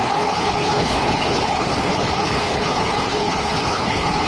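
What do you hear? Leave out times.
Inside an SMRT CT251 metro train running between stations: a steady rumble of wheels on rail with a humming whine.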